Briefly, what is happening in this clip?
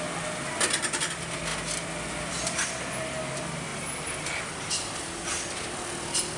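Mitsubishi Fuso dump truck's diesel engine labouring steadily in low gear as the heavily loaded truck crawls round a tight hairpin bend. Many sharp clicks or knocks come over it.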